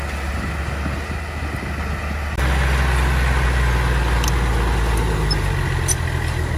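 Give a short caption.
Diesel engine of heavy earthmoving machinery running steadily.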